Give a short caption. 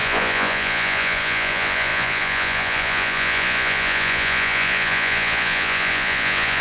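Band sawmill's blade cutting teak: a steady, loud hiss with no break.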